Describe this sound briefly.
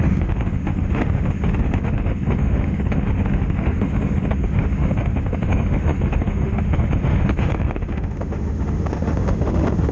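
Cruiser motorcycle engine running steadily at road speed, under heavy wind rush on the microphone.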